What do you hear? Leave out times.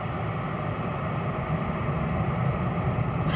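Airbus A320-214's CFM56 jet engines running steadily as the airliner taxis, a continuous low hum with engine noise.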